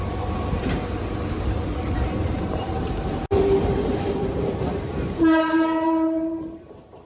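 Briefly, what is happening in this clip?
Mumbai suburban local electric train running past with steady wheel-on-rail noise.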